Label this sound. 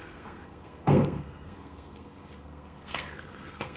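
thump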